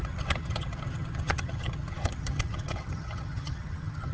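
Irregular light clicks and ticks of a hand screwdriver turning screws out of a scooter's plastic body shroud, over a steady low rumble.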